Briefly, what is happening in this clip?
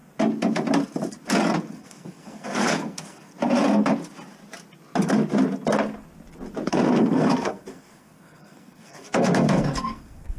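Lengths of rain gutter scraping and clattering as they are pushed along the floor of a minivan's cargo area, in a series of short shoves.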